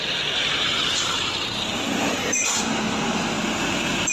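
A truck running through a sharp bend, its engine rumble building about two seconds in. Over it come two short, loud, high-pitched squeals, nearly two seconds apart.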